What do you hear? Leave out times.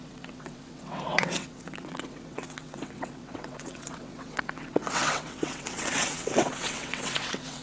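Close-up mouth sounds of eating soft chocolate ice cream cake: chewing, lip smacks and wet clicks.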